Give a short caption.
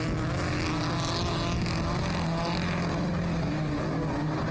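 Engines of several autocross race cars running together as the pack drives around a dirt track, a steady blended drone whose pitches waver slightly.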